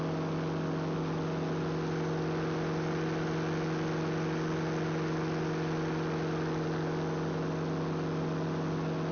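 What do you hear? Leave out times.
Powered parachute's engine and propeller running at a steady, unchanging cruise pitch, heard loud from on board, with rushing wind noise over it.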